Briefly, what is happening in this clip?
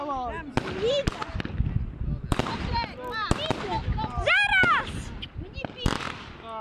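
Fireworks going off in a dense, irregular volley of bangs and crackles, some close and sharp, others more distant.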